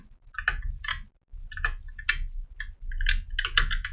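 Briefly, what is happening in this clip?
Typing on a computer keyboard: runs of rapid keystrokes with short pauses between them, as code is entered line by line.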